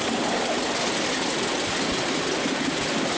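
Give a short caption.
Steady rush of noise from riding an open car of a miniature railway train as it runs along the track, with wind on the microphone.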